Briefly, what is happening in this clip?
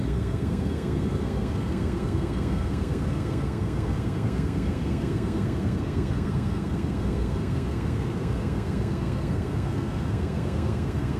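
Helicopter in flight: a steady, loud rumble of engine and rotor, with a faint steady high whine above it.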